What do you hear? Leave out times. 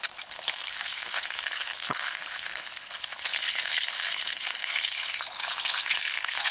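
Eggs frying in a pan over an open wood fire, with scattered crackles and pops.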